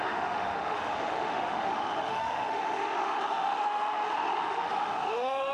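Large stadium crowd cheering in a continuous, dense wall of voices, with drawn-out shouts inside it. Near the end a single loud held note rises above the crowd.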